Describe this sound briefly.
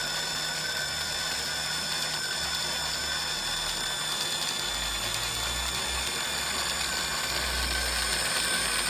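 Steady mechanical whine of small electric motors and gearing.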